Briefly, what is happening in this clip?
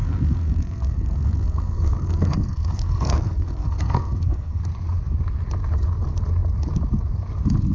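Mountain bike rolling over a rocky dirt trail: a steady low rumble of tyre and wind noise, with frequent short clicks and rattles from gravel and the bike's parts.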